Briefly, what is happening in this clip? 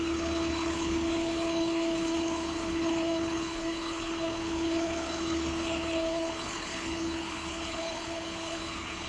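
Yeedi K760x robot vacuum running on a hard laminate floor: a steady motor whir with a constant whine that drops out briefly a few times.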